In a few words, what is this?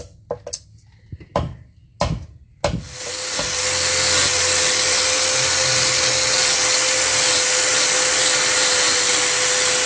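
angle grinder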